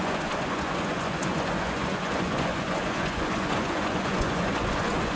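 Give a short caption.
Steady rain falling on the street and nearby surfaces, with individual drops ticking sharply close by now and then.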